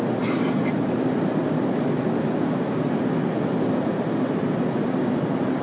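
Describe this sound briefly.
Cabin noise inside an Embraer ERJ-145 regional jet in the climb after takeoff: the steady roar of its two rear-mounted Rolls-Royce AE 3007 turbofans and the rushing air, with a steady low hum under it.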